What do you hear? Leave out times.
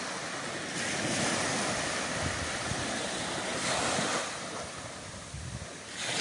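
Small waves breaking and washing up a sandy beach.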